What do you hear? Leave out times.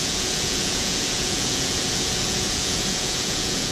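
A steady, even rushing noise with a faint constant hum in it, unchanging throughout, of the kind a running fan or air-conditioning unit makes.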